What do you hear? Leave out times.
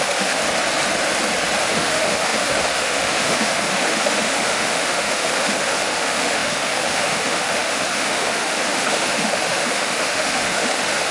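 Steady rush of flowing water, running evenly without a break.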